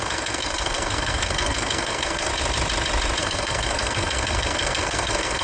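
Toyota Hilux 2.5 turbo-diesel engine idling with its accessory belt and pulleys turning, a steady diesel clatter of evenly spaced ticks. No belt scraping is left: a new belt and pulley have cured it.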